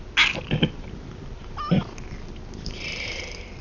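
Tabby cat purring steadily close to the microphone, with a faint brief call about two seconds in.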